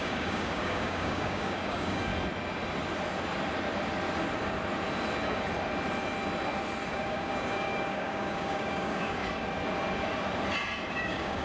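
Jet airliner engines: a loud, steady roar with several steady whining tones over it, and a few faint clicks near the end.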